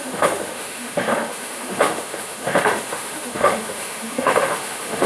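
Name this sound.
knocking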